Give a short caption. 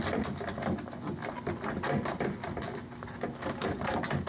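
Hands handling 12 V sealed lead-acid batteries and their wiring in a battery cartridge: scattered clicks, taps and knocks from the battery cases, metal tray and spade terminal connectors, with light rustling.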